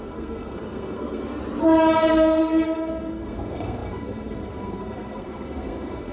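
An Indian Railways locomotive horn sounds one steady blast lasting about a second and a half, starting about two seconds in. Under it runs the rumble of a train moving through the station.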